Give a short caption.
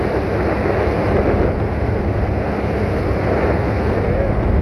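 Motorboat under way: steady engine drone beneath wind buffeting the microphone and water rushing past the hull.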